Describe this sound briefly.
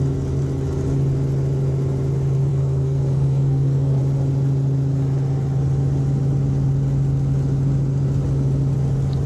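Helicopter engine and rotor noise heard inside the cabin in flight: a loud, steady drone with a strong low hum.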